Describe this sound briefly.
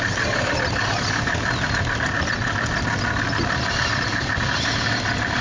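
A 90-horsepower outboard motor running steadily at trolling speed, a constant low hum with a fast, even pulse.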